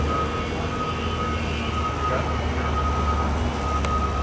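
ZD Fly Fantasy Racer electric RC plane flying overhead, its Neodym NEO-10 brushless motor and propeller giving a steady, even-pitched drone. Under it runs a steady low rumble that cuts off near the end.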